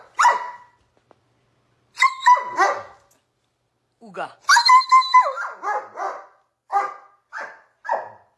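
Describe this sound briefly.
German Shepherd dog barking in repeated bursts in reaction to the word "ooga".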